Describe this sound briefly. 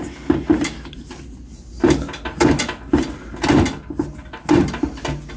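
Allen key turning a socket-head screw on a Chinese diesel heater's casing.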